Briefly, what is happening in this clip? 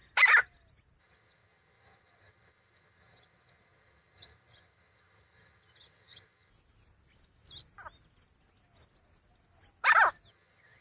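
Grey francolin calling.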